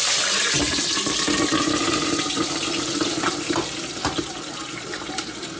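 Scallions, garlic and hot peppers dropped into hot frying oil: a loud sizzle that starts suddenly and slowly dies down, with scattered pops from the moisture in the herbs hitting the oil.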